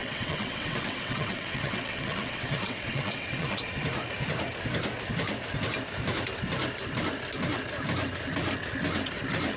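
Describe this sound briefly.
A 22 HP old stationary diesel engine running steadily, with a regular knocking beat and the metallic clatter of its exposed valve gear and pump linkages.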